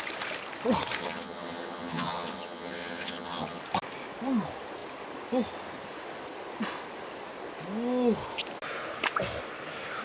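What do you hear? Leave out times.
Shallow stream water splashing and sloshing as a large fish is grabbed and wrestled by hand, over a steady high insect drone. Several short low sounds that rise and fall in pitch come through at intervals.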